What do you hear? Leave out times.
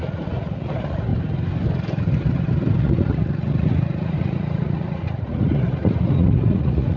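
Motorcycle engine running steadily while riding over a rough dirt track, with a few sharp knocks and rattles from bumps.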